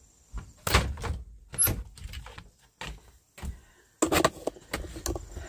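A door being opened and shut, amid a string of knocks and bumps that get busier in the second half.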